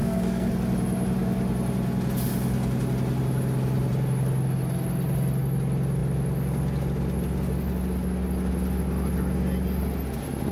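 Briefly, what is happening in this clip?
Engine drone and road noise heard from inside a vehicle cruising at highway speed.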